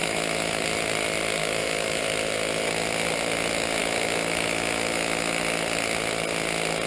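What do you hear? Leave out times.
Racing champ kart's engine running flat out at a steady, nearly unchanging pitch, heard loud and close from on board the kart.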